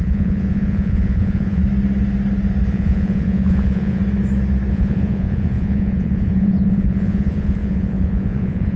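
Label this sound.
engine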